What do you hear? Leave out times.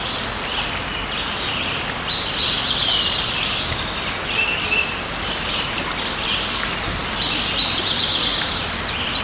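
Creek water running steadily.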